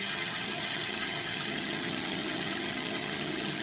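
Food processor motor running steadily, blitzing crushed ginger nut biscuits with melted butter into a crumb.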